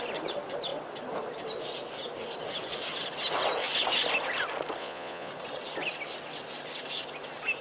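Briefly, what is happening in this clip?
Several wild birds chirping and calling in short, overlapping notes over a steady background hiss, with a few louder calls along the way.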